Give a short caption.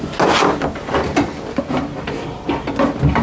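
A plastic lawnmower engine cover being worked loose by hand: scattered clicks and knocks of plastic.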